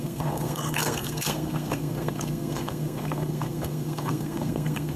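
A person chewing a mouthful of raw striped marlin sashimi: small wet mouth clicks and smacks over a faint steady low hum.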